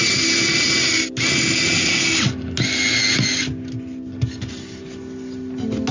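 Small cordless screwdriver driving a screw through a metal angle joiner into the wooden frame, running in three spurts: two of about a second each with a brief stop between, then a shorter one about three seconds in.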